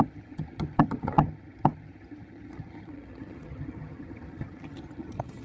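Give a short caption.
A broad kitchen knife chopping garlic cloves on a wooden cutting board.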